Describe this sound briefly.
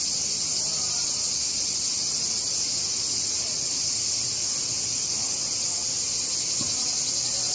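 Cicadas shrilling in a steady, unbroken high-pitched chorus.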